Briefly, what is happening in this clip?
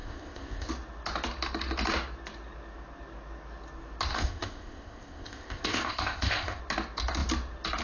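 Typing on a computer keyboard: quick runs of key clicks in uneven bursts, broken by short pauses.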